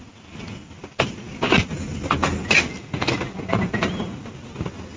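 Footsteps walking uphill, a series of short knocks about two a second, starting a little over a second in.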